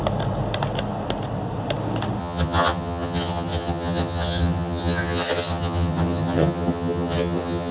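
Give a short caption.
Scattered small clicks, taps and rattles of a tool and small metal and plastic parts as the motor is unscrewed and pulled out of an RC buggy's plastic gearbox.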